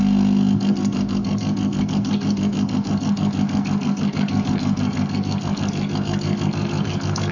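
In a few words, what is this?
coffee machine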